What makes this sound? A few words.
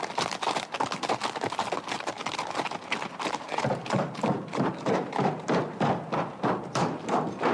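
horse hooves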